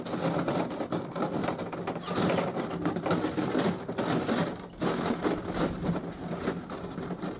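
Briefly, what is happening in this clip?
Soft copper tubing being handled and shaped into square coil loops: irregular clicking, tapping and rubbing of the tube against itself and the plastic tabletop, over a steady low hum.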